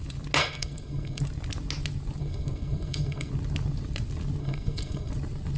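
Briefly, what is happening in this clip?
Wood campfire crackling: many small crackles over a steady low background.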